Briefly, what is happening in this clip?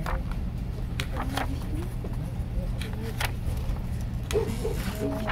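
Paper pages of a CD lyrics booklet being flipped and handled: a run of short crisp rustles and flicks over a steady low hum.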